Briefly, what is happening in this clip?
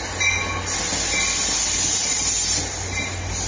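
Metro-North commuter train moving past close by, with a steady low rumble of cars and wheels.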